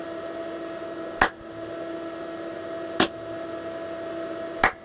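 Three sharp single hand claps, spaced about a second and a half to two seconds apart, over a faint steady hum.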